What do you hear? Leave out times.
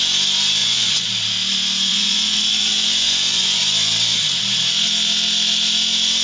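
Ducati Multistrada 950's V-twin engine revved up and down repeatedly with the bike standing still, first through its stock silencer and later through a MIVV Double Gun twin-outlet exhaust.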